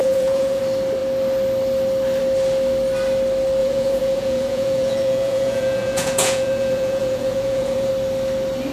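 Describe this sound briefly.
Steady, high-pitched electrical whine from an MRT train's onboard equipment, held at one pitch while the train stands on the elevated track, with a low rumble beneath and a few sharp clicks.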